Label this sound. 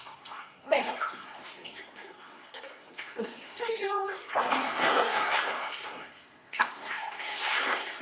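water tap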